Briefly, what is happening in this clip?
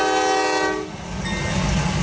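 Diesel freight locomotive horn: one short blast.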